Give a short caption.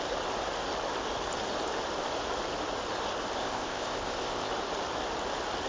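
Steady, unbroken rush of a river's choppy, flowing water.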